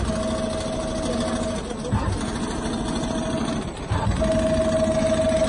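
Richpeace automatic computerised sewing machine stitching a leather upholstery panel: steady running machine noise, with a steady humming tone that sets in for a second or so and stops, three times, each stretch starting with a low knock.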